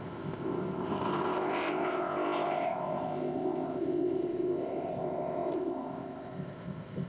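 Jaguar car engine accelerating, heard from inside the cabin. Its pitch climbs, dips briefly at a gear change about three seconds in, climbs again, then drops as the driver eases off near the end.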